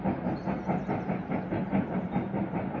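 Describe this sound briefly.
Steam locomotive working hard: a steady run of exhaust chuffs that quicken as it gathers speed.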